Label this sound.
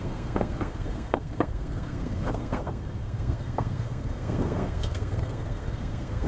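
motor vehicle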